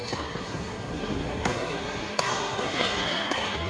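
Badminton rackets striking a shuttlecock: two sharp hits about two-thirds of a second apart near the middle. Court shoes squeak high on the wooden hall floor in between.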